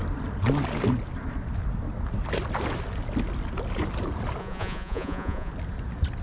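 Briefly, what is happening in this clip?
Wind rumbling on the microphone, with water sloshing against a fishing kayak and scattered knocks and clicks of tackle being handled.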